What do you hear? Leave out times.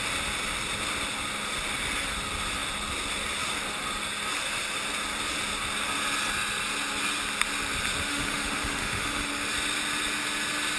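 Ski-Doo snowmobile engine running steadily at cruising speed as the sled travels across snow-covered lake ice.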